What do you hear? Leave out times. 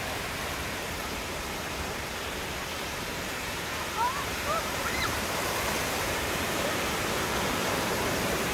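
Ocean surf breaking and washing up a beach: a steady rushing hiss of waves.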